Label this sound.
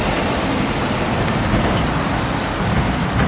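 road traffic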